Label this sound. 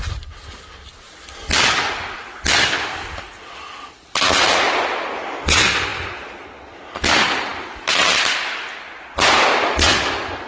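roman candle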